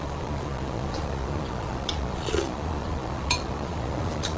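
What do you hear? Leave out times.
A person chewing and biting food close to the microphone.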